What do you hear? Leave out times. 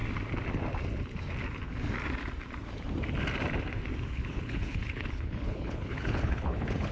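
Wind rushing over the microphone while a mountain bike rolls fast down a dirt trail: a steady rumble of tyres and frame, broken by irregular knocks and rattles from roots and rocks.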